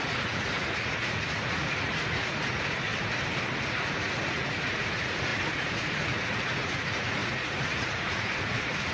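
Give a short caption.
Textile mill machinery running: a loud, steady, dense mechanical clatter that starts abruptly and does not let up.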